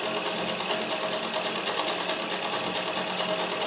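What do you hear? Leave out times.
Overlock (interlock) sewing machine running steadily with a fast, even clatter as it overlocks the edge of a handkerchief.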